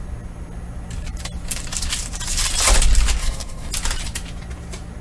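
Panini Prizm trading cards handled and shuffled in the hands: rustling and sliding with a few light clicks, loudest about three seconds in.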